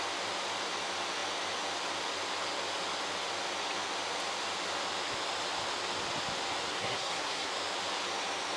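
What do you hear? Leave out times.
Steady rushing of water circulating in a reef aquarium, with a faint steady hum underneath.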